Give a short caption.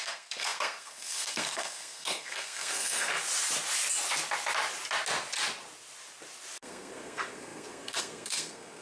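Metal tools and parts clinking and clattering in short knocks.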